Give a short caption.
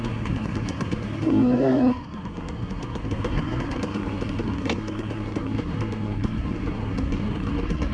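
KTM 125 two-stroke dirt bike engine ridden off-road.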